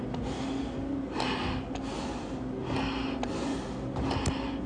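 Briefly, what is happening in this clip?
A firefighter breathing hard inside an SCBA face mask, a hissing breath in and out at regular intervals, from the exertion of climbing stairs in full gear.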